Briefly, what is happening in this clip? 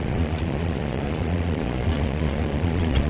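A few light metal clicks and clinks as the stainless steel panels of a cheap folding fire box are slotted together, over a steady rush of wind and surf.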